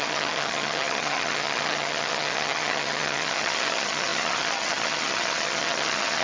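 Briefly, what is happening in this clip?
Steady engine noise from a heavy vehicle running at idle, with a thin constant whine over an even hiss.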